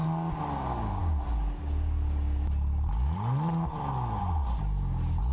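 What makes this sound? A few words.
car exhaust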